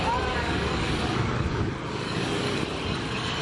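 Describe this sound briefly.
Busy street traffic: motorbike and car engines running past.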